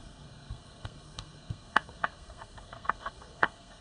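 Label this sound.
ambience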